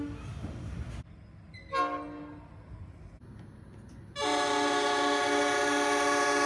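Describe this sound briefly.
Diesel locomotive horns sounding a series of separate blasts from several trains, cut one after another.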